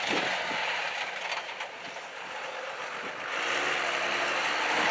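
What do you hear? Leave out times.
Lifted GMC mega truck's engine revving up and down as it climbs over dirt mounds.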